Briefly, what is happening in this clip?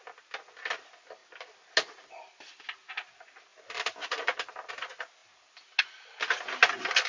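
Small screwdriver working the screws out of the plastic case of a Philips N2234 cassette recorder, with the housing handled and turned over on a wooden bench: stretches of scraping and scratching broken by scattered sharp clicks and knocks of plastic.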